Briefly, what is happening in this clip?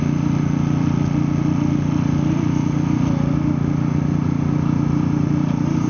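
Machinery engine running steadily at a concrete pour: an even, unchanging drone that carries on without pause.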